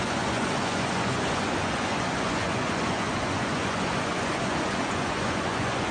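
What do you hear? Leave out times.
A steady, even rushing noise with no rhythm or tone, unchanging throughout.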